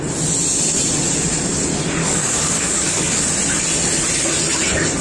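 Steady rain falling on wet paving: an even, unbroken hiss.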